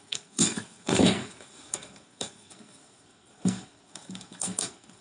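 Scattered small plastic clicks and taps from an opened ASUS ROG Gladius III Wireless mouse as fingers pry at the scroll-wheel area to free the wheel's lighting piece. The loudest is a brief scraping knock just after half a second in.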